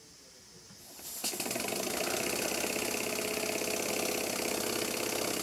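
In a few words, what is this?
model steam engine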